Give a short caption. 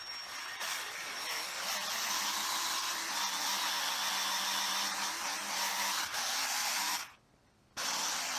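Handheld 12-volt polishing tool running on motorcycle paint, buffing out scratches with a steady whirring and pad rubbing.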